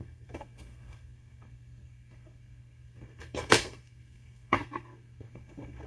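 Light clicks and knocks of 3D-printed plastic frame strips being handled and pressed into place around a wax foundation sheet on a wooden tabletop. The loudest knock comes about three and a half seconds in, with a second sharp one about a second later.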